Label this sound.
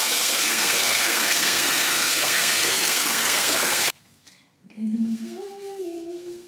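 bathtub tap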